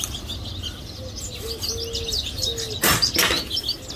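A dove cooing in a low, repeated phrase (a short note, a long held note, then a short note) while small birds chirp high and thin in the background. About three seconds in come two loud, sharp knocks.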